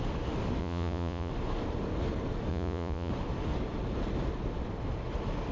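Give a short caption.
Wind buffeting the microphone over the steady drone of a Suzuki Burgman 125 scooter's single-cylinder engine, cruising at highway speed. The rush is loud and even throughout.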